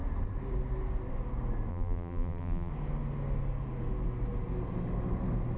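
Engine and road noise heard inside the cabin of a 2005 Mazdaspeed Miata driving on track: a steady low engine hum under a wash of noise, its pitch rising slightly a little over two seconds in and then holding.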